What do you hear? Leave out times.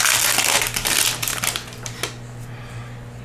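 Card-pack wrappers crinkling as a pack of baseball cards is handled and unwrapped.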